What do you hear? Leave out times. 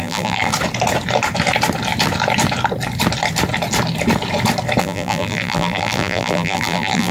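Dog eating a soft mix of chicken leg meat, pinto beans, white rice and tendons from a plastic tub: continuous rapid wet chewing and smacking, with many sharp clicks.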